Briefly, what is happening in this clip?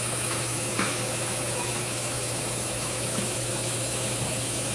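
Fry bread dough frying in hot grease in a skillet, a steady sizzle, with three short knocks.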